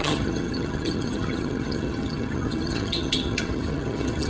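Worcestershire sauce poured from a bottle into a large enamel stockpot: a faint trickle and drip. There is a sharp tap about a quarter second in, and a few light clicks around three seconds as the bottle is handled and capped.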